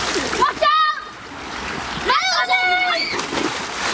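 Water splashing in a swimming pool as children thrash about, with a short high-pitched child's shriek about a second in and a longer shout in the middle.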